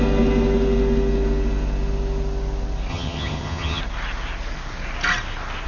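The band's last chord ringing out and fading away over about three seconds, then the quiet of the hall with faint small noises and one short soft sound about four and a half seconds in.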